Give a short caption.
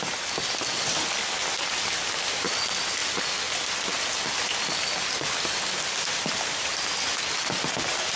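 Steady rain falling on a pond and the foliage around it, an even hiss with many scattered drop ticks.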